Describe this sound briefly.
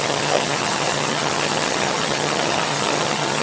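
Spring water gushing out over mossy rocks in small cascades and rushing down a shallow stony stream.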